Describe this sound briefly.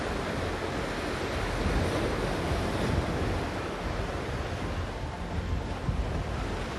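Sea surf breaking and washing up the shore around rocks, a steady rushing, with wind buffeting the microphone.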